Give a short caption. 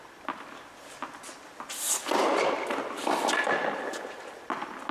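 Tennis balls struck by rackets and bouncing on an indoor hard court.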